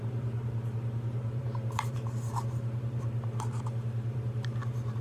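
Light clicks and taps of hands handling a hard resin ball-jointed doll head, with one sharp click about two seconds in. A steady low hum runs underneath.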